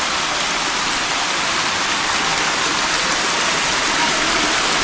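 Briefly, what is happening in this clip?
Steady rush of a shallow stream running over small rock cascades.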